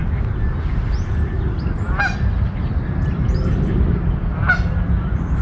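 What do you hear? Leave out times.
Geese honking at a lake edge.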